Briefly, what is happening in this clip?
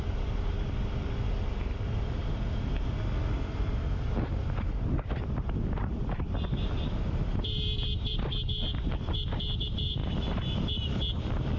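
Yamaha R15 V4's 155 cc single-cylinder engine running at a steady cruise, with wind noise on the microphone.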